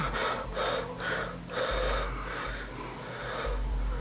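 A man's short voiced cry falling in pitch, then heavy, ragged gasping breaths, one after another.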